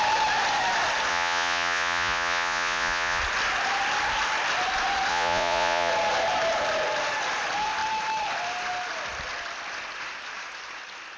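Audience applauding, with a few cheering voices over the clapping; the applause dies away over the last few seconds.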